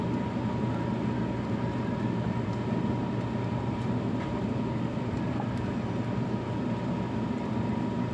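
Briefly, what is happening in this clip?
Thin pancakes frying in oil in two pans, heard within a steady low hum and hiss, with a faint steady high tone.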